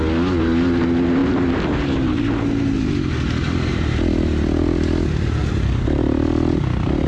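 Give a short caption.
Husqvarna FC four-stroke single-cylinder motocross bike engine heard close up from on the bike, revving up and falling back over and over as the throttle is opened and closed.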